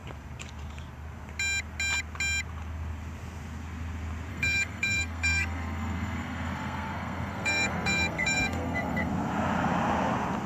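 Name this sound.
drone remote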